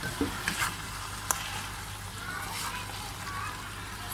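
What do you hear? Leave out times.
Fried chicken pieces and chopped vegetables sizzling quietly in a metal pot on the lowest flame while being stirred with a spatula. A few short knocks and scrapes of the spatula against the pot come scattered throughout.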